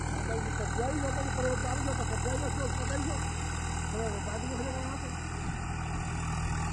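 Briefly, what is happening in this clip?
Swaraj 744 XT tractor's three-cylinder diesel engine running steadily under load while driving a rotavator through the soil.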